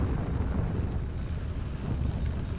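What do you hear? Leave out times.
Wind buffeting the microphone over a low rumble of wheels rolling fast on a packed dirt trail, rising and falling in strength.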